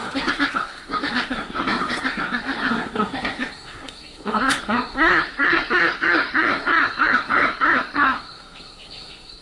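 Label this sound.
duck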